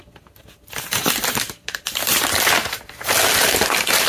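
Brown paper bag crinkling and rustling as hands open it and reach inside, in three bursts after about a second, the loudest near the end.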